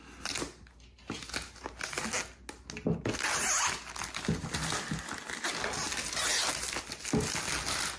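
Plastic shrink-wrap being slit with a knife and torn off a cardboard product box, crinkling and crackling in irregular bursts, loudest about three and a half and six and a half seconds in.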